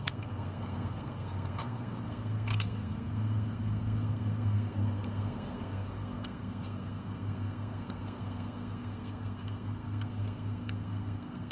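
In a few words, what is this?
toy truck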